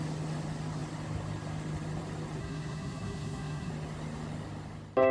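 Small fishing boat's engine running steadily as it motors past, a low even hum under a hiss of water and air. Near the end, piano chords come in.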